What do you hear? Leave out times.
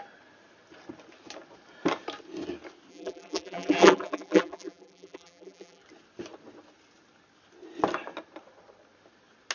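Metal clutch parts of a Minarelli AM6 moped engine clinking and clattering as they are handled and set down on a wooden bench: scattered sharp clinks.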